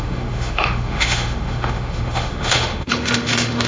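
Scattered small clicks and rustles of hands working a shop rag around a motorcycle's spin-on oil filter and gripping it, with the clicks coming faster near the end.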